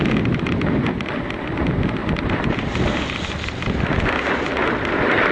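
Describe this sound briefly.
Wind buffeting the camera microphone and skis hissing over packed snow as the skier descends.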